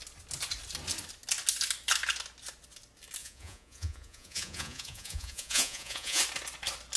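Pokémon TCG booster pack's foil wrapper being torn open and crinkled, a long run of irregular crackles.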